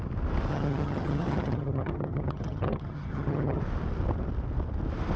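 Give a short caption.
Rushing air buffeting a wrist-mounted camera's microphone during a tandem parachute descent on final approach, a dense gusty roar of wind noise.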